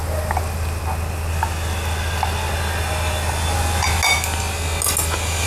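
Chopsticks clicking against a ceramic plate as pieces of pan-fried chicken are arranged: a few light taps, then two sharper clinks about three and a half and four and a half seconds in, over a low steady hum.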